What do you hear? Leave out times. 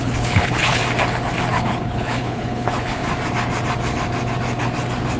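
Yellow colored pencil shading back and forth on paper, a faint steady rubbing.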